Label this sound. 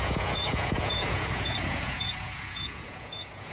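diesel engine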